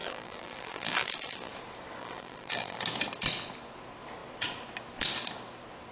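Torque wrench tightening camshaft bearing cap bolts to about 10 newton metres: a few light ratcheting clicks, then a series of sharp separate metallic clicks.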